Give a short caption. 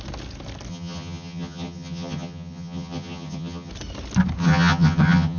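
Small baitfish freshly dumped from a cast net flopping on a boat's fiberglass deck: a rapid, irregular patter of light taps.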